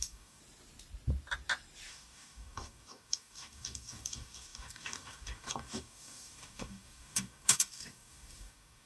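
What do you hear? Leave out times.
Metal spoon stirring in a small ceramic bowl of liquid, clinking and scraping against the glazed sides in faint, irregular clicks.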